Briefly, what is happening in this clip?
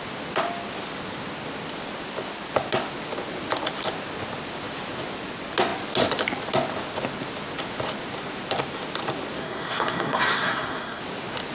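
Irregular, sharp small metal clicks of a hook pick and tension wrench working the pins of a MU (Møller Undal) six-pin cylinder lock with serrated driver pins, being single-pin picked.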